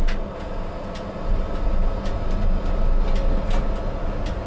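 Inside the cab of a Vario LF2+ tram: the steady hum of the tram's electrical equipment over a low rumble that grows stronger about one and a half seconds in, with a few scattered clicks.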